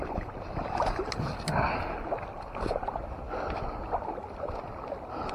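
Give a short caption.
River water splashing and gurgling in irregular surges.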